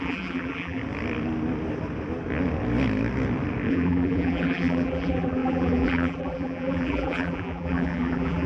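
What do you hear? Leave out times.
Several motocross bikes racing around a dirt track, their engines revving up and down without a break as riders throttle through the corners.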